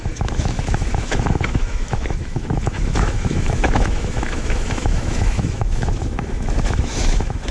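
Mountain bike descending a rough dirt trail at speed: a steady rumble of tyres and wind on the camera's microphone, with constant rattling clicks and clacks from the bike over roots and stones. It begins abruptly just after the start.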